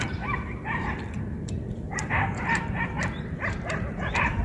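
Dog whimpering and yipping in short, repeated calls, with sharp clicks scattered between them.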